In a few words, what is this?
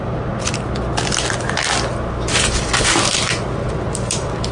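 plastic packaging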